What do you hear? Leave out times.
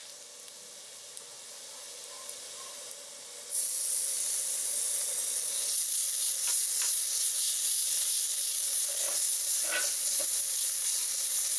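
Bacon frying in a miniature cast-iron skillet, a wooden spatula stirring it and now and then tapping against the pan.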